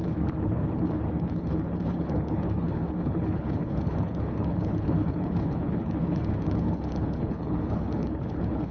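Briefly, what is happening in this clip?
Steady engine and road noise of a car driving along, heard from inside the car as a low, even drone.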